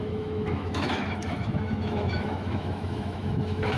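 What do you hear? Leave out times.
Hitachi hydraulic excavator at work: a steady heavy diesel drone with irregular clattering knocks and crashes as its bucket digs and scrapes through rocky soil.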